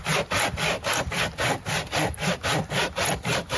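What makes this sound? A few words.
hand saw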